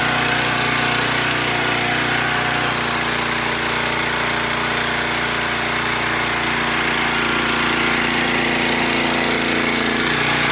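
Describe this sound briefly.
Small gas engine on a Champion 37-ton log-splitter hydraulic unit running steadily, driving the hydraulic ram that presses one tire inside another. Its note steps up and down several times as the ram works.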